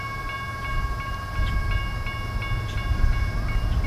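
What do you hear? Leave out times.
Grade crossing bells ringing steadily over the low rumble of the approaching CSX diesel locomotives, a GE AC4400CW and an EMD SD70MAC.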